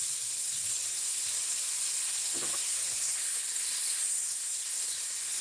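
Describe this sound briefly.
Chopped onion sizzling in hot oil with garlic in a frying pan: a steady frying hiss.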